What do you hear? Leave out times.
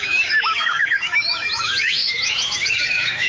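White-rumped shamas singing together in contest cages: a dense, unbroken stream of quick whistles, rapid trills and harsh squawking calls.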